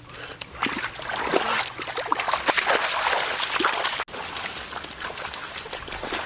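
Water splashing and sloshing, a busy run of small splashes and drips, loudest in the middle, with a brief sudden break about two-thirds through.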